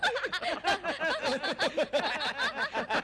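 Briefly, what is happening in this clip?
Several people laughing together at once, starting suddenly and loudly, with many overlapping bursts of laughter.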